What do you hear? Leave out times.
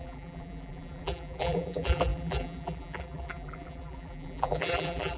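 Steel ladle clinking against a stainless steel idli plate and the batter pot as rice-and-sago batter is ladled into the cups.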